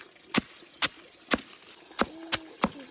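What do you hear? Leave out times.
Chopping on wood with a blade.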